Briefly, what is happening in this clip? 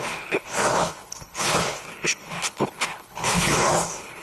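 Malted cookie dough being mixed in a bowl: irregular rubbing strokes.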